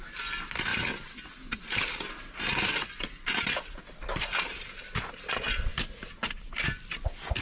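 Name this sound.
stone work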